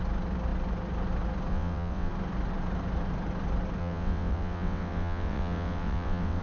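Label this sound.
car engine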